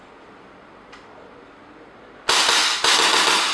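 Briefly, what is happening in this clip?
Gas-blowback airsoft MP5K fired in two long fully automatic bursts, a rapid string of sharp, crisp cracks as the metal bolt cycles, with a brief break between them.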